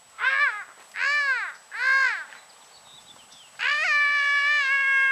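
Cat meowing: three short meows that each rise and fall in pitch, then one long, drawn-out meow near the end.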